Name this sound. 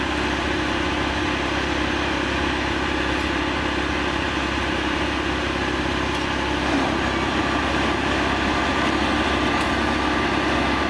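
machine engine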